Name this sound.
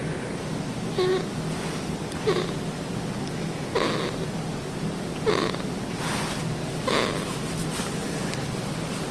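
baby breathing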